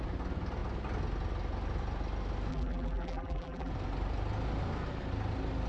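Diesel engine of heavy lifting machinery running steadily at a low, even rumble while it holds a truck engine and gearbox up on chains.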